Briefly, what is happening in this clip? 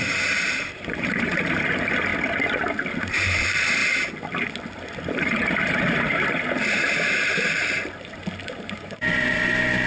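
Scuba diver breathing through a regulator, heard underwater.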